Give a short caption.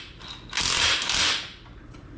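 Cordless impact wrench hammering on the centre bolt of a clamped truck leaf spring pack, working the nut loose in about five short bursts, with pauses between them.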